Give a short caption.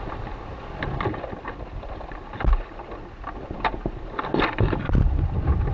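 Shallow water lapping and sloshing around a small sailing dinghy's hull, with gusts of wind rumbling on the microphone. Scattered knocks and clicks come from gloved hands handling the boat's fittings.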